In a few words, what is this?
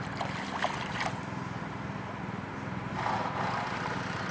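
stream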